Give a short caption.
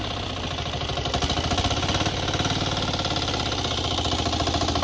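10 hp diesel engine of a two-wheel walking tractor running steadily under load while its rotary tiller works the soil.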